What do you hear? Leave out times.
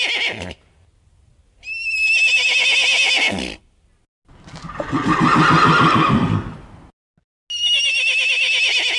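A horse neighing over and over.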